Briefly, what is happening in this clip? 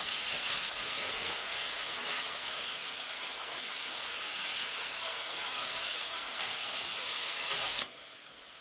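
Plasma cutter (P80 torch on a Cut 40 machine) cutting a rusty steel tabletop: a loud, steady hiss of the arc and air jet.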